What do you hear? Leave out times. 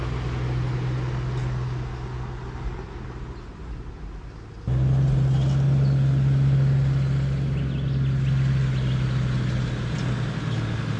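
Toyota Land Cruiser Troopcarrier driving, with a steady engine hum under road and tyre noise.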